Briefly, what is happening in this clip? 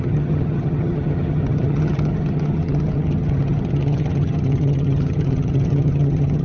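Car driving on the highway: a steady low drone of engine and road noise that holds an even level.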